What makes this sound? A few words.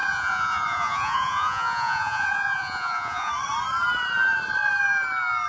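siren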